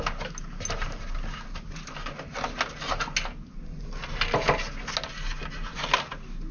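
Gloved hands handling wire leads inside a sheet-metal heater housing: light, scattered clicks, taps and rubbing as the wires are routed and tied.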